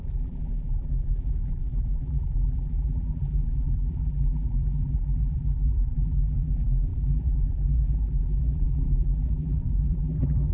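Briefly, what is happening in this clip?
Car cabin noise while driving on a highway.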